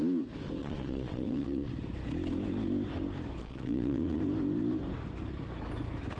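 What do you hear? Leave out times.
Enduro motorcycle engine under load, its pitch rising and falling continuously with throttle and gear changes as the bike is ridden along a trail.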